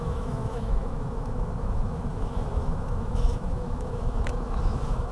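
Honey bees buzzing in a steady, even hum around an opened brood frame.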